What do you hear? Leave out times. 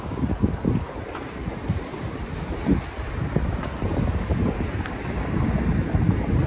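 Wind buffeting the microphone in uneven low rumbling gusts.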